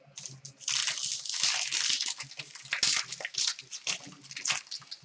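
Foil wrapper of a trading-card pack being torn open and crinkled by hand, in a quick string of rustling, crackling bursts.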